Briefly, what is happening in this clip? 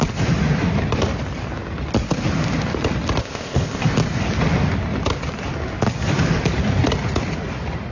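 Fireworks display going off close by: a dense, unbroken barrage of sharp bangs from bursting aerial shells, with crackling between them and a steady low rumble underneath.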